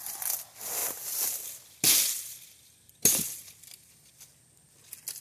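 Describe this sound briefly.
Axe chopping into saplings and small trees: about two dozen sharp, irregular strikes, some single and some in quick bunches, with short pauses between.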